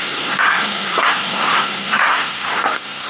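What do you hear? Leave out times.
Wooden boards and steel pipe clamps knocking and clinking as pine boards are laid across the clamps and the clamps are set.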